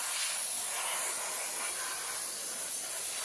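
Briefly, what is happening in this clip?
Compressed-air blow gun hissing as it blasts water off a car's wheel and bodywork, surging and easing as the nozzle moves.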